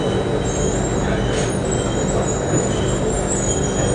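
Cabin sound of a Singapore MRT Circle Line train running between stations: a steady rumble of wheels on rail and traction-motor hum. Faint high-pitched wheel squeals come and go.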